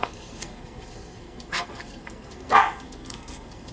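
A dog barks twice, short barks about a second apart, the second much louder.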